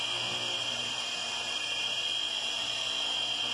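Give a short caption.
Rail-weld grinder running with its motor and abrasive wheel spinning, a steady high whine.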